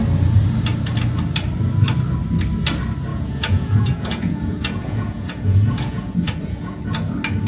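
Irregular light metallic clicks and taps of hand tools and parts being worked on a concrete mixer's small engine, over a steady low rumble.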